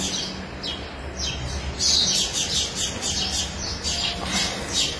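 Birds chirping in quick, high, repeated chirps that grow denser and louder about two seconds in.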